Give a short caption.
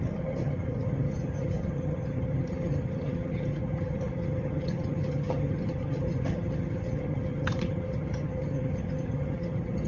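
A cat crunching dry kibble from a ceramic bowl: irregular small crunches and clinks of the food against the bowl, over a steady low hum in the room.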